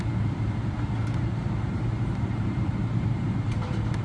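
Steady low hum in the cabin of a Boeing 777-300ER taxiing, its GE90 engines at idle, with a few faint clicks.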